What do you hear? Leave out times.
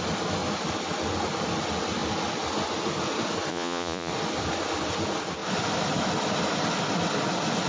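Steady rush of a small stream's flowing water.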